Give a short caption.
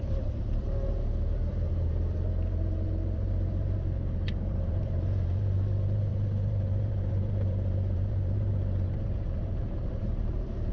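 Engine of a 1930 Series 61 car running as it is driven, a steady low drone that swells and eases, with a few sharp clicks or knocks.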